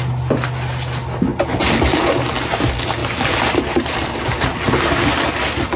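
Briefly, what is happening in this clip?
Paper packaging rustling and crinkling as items are handled and unwrapped from a shipping box, with scattered small crackles.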